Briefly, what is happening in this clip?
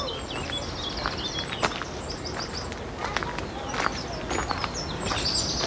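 Several small songbirds singing faintly in woodland: short high chirps throughout and rapid trills a few times, over a quiet outdoor background, with soft irregular footfalls on a dirt path.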